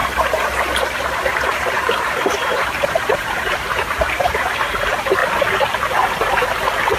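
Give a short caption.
A small stream trickling and babbling steadily, with a few faint clicks now and then.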